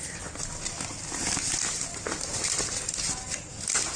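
Plastic packaging bag crinkling as a fabric helmet cover is handled and drawn out of it, a quiet run of scattered light crackles with a sharper click near the end.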